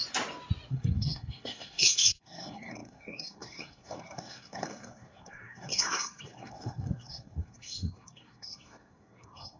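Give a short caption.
Budgerigars fluttering and flapping their wings inside a wire cage as they are caught by hand, with the cage wire rattling in short bursts. Short high chirps go on all the way through.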